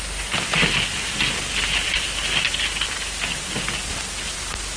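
Steady hiss and crackle of an old optical film soundtrack, with a few sharp clicks; the loudest comes near the end.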